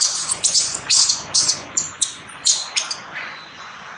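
Newborn long-tailed macaque screaming in a rapid string of about a dozen short, very high-pitched squeals that fade near the end.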